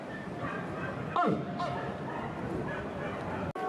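Outdoor crowd murmur with one short high cry that falls steeply in pitch about one and a half seconds in. The sound breaks off briefly near the end.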